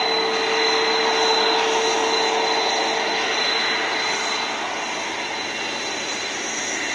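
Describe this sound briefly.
Boeing 767's twin General Electric CF6-80C2 turbofans at taxi power.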